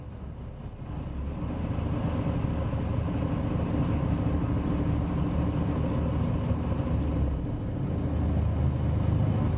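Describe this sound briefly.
Ferry's engines droning steadily, heard aboard the moving boat.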